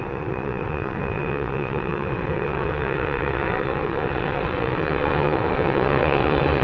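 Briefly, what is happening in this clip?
Boeing 777 freighter's twin GE90 turbofan engines on final approach: a steady jet rumble with a high fan whine, growing steadily louder as the aircraft comes in low toward touchdown.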